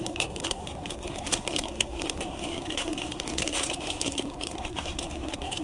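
Small fruit-flavoured corn cereal loops being poured from a bag into a bowl: an irregular patter of many small clicks as the pieces land.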